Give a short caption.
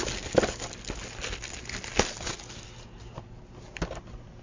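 Wrapper crinkling and tearing and cardboard rustling as a box of Panini Limited basketball cards is opened and the cards are taken out.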